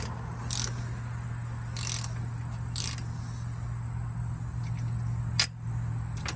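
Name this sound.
ratchet wrench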